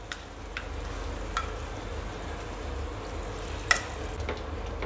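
Sugar syrup, cooked to one-thread consistency, bubbling steadily in a nonstick pan while crumbled homemade khoya is dropped in. A few short clicks sound through it, the sharpest about four seconds in.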